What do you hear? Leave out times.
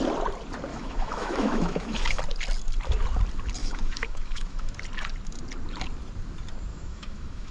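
Stream water sloshing and splashing around a wading angler.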